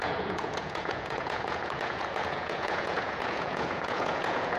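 Small crowd applauding, individual hand claps distinct and irregular, about five or six a second.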